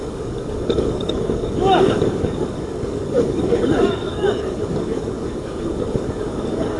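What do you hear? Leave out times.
Distant shouts and calls of players during a small-sided football match, over a steady low background rumble.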